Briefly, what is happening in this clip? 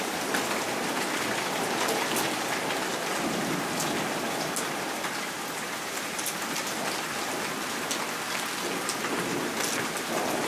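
Steady rain falling in a violent thunderstorm.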